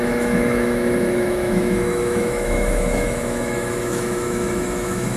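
1998 Haas VF-4 CNC vertical mill running, its spindle turning an end mill that cuts a cylindrical workpiece held on the fourth-axis rotary table. A steady machine hum with several held tones that shift partway through as the cut goes on.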